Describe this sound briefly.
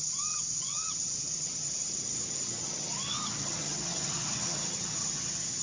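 Outdoor forest ambience: a steady high-pitched insect drone.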